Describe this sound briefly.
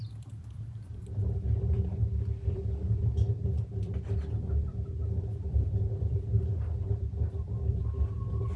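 A running motor.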